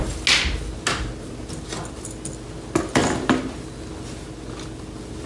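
A few scattered clicks and knocks of a plastic toy doll stroller being handled, the sharpest about half a second in and another small cluster between two and a half and three and a half seconds in.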